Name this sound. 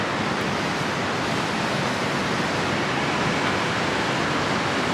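train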